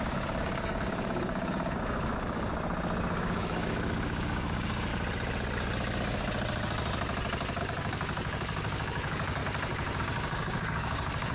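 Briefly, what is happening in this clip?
Fishing boat's engine running steadily with the boat under way.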